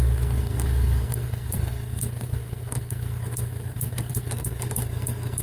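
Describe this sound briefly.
Number wheels of a Masterlock 651 brass combination padlock being thumbed round against a knife blade held in the gap, giving small irregular clicks while the blade feels each wheel for its notch.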